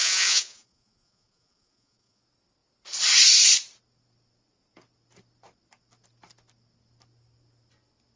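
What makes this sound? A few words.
spray can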